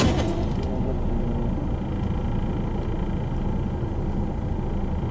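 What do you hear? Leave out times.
Diesel truck engine running, heard from inside the cab.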